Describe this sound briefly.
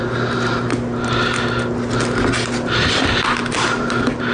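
Irregular small clicks and taps of plastic dishwasher-door parts being handled and pressed back into place, over a steady low hum.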